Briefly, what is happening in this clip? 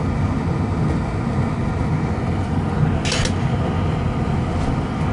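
Steady low fan-like hum of room noise.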